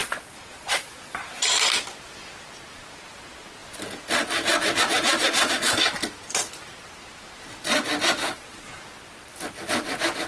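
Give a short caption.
Scattered wooden knocks and clatter as a small wooden block is handled.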